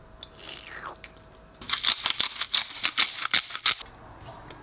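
Butter sizzling in a hot frying pan, with a dense burst of crackling that starts about two seconds in and lasts about two seconds.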